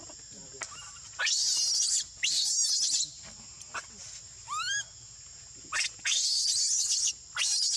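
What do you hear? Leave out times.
Baby macaque screaming in distress: more than a dozen shrill screams and squeals in bursts with short gaps, several sweeping sharply upward in pitch.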